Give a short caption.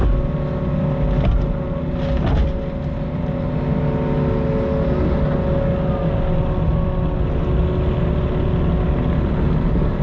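Mini excavator's diesel engine running steadily.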